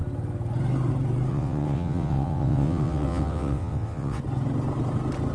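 Kawasaki motorcycle engine of a sidecar tricycle running steadily under way, with a few light knocks from the ride over a rough concrete road.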